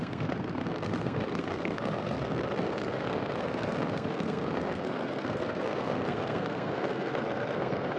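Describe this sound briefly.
Large aerial fireworks display at its finale: a dense, continuous barrage of bursts and crackling.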